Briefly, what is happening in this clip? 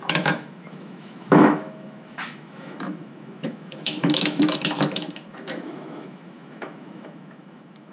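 Hand tools and small hardware being handled.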